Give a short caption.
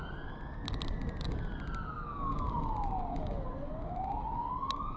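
Ambulance siren heard from the responding ambulance.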